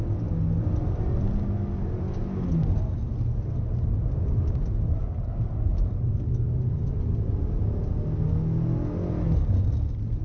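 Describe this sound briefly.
Mazda MX-5's four-cylinder engine pulling hard on a timed sprint run, heard from onboard.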